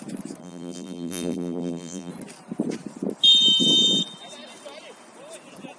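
A referee's whistle blown once, a single high tone lasting just under a second, to signal the kickoff. Players' shouts and voices sound around it.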